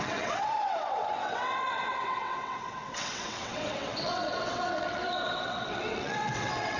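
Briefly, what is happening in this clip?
Volleyballs being hit and bouncing on a hardwood gym floor, with short high squeaks of sneakers on the court and players' overlapping voices throughout, in a large echoing gym.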